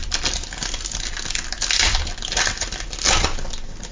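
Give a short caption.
Foil wrapper of a trading card pack crinkling and tearing as it is opened.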